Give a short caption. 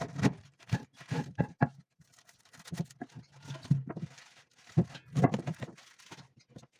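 A large knife cuts napa cabbage on a wooden cutting board, with irregular crunching knocks for about the first two-thirds.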